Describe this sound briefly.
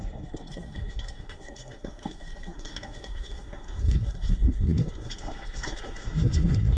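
Water heard through a camera held underwater as a diver goes down: low muffled sloshing and rumbling.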